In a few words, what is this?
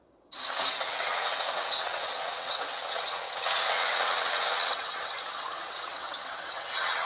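frying fish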